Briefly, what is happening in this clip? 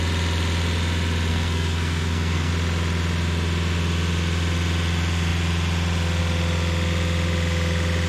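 Rayco RG50 stump grinder's engine running steadily at close range.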